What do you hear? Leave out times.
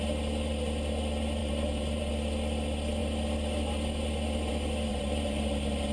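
Steady drone of a high-wing single-engine light aircraft's piston engine and propeller in flight, heard inside the cockpit, with a strong low hum and no change in pitch.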